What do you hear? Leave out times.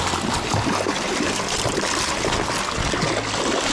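River water flowing and splashing, with many small quick splashes through it.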